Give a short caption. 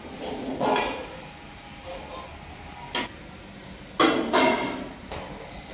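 A metal slotted skimmer knocking and scraping against an aluminium cooking pot, its lid and a plate while fried okra is dished out: about five separate clinks and clanks.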